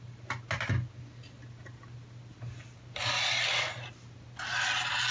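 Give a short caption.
Hard plastic model-kit parts clicking and being set down on a desk.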